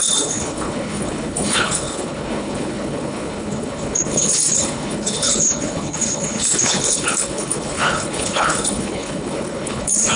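A dog whimpering and giving short yips while play-fighting with a cat, amid brief scuffling sounds, in a string of short separate bursts.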